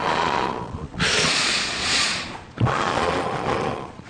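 A man taking deep, audible breaths, about three long breaths in a row, as a demonstration of full deep breathing.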